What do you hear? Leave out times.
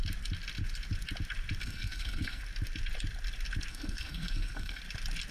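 Muffled underwater sound picked up by a GoPro in its housing in shallow, wave-washed water.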